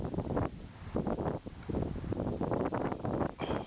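Wind buffeting the microphone: a loud, uneven low rumble that swells and drops in gusts.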